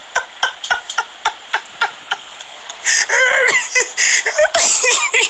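A man's quiet, suppressed laughter in short breathy puffs, about four a second. About two and a half seconds in, his voice comes in louder.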